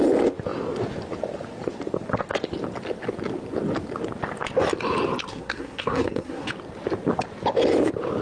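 Close-miked eating of wide flat noodles in a thick sauce: wet chewing and lip smacking, broken by four louder slurps as noodles are drawn into the mouth.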